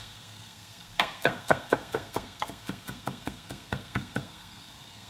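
Chef's knife mincing garlic cloves on a wooden cutting board: one knock at the start, then a quick run of chops, about five a second, getting softer and stopping about four and a half seconds in.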